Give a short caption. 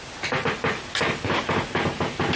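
Close-up handling noise.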